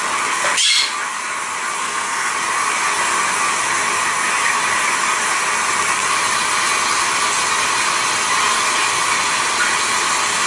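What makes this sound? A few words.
parrot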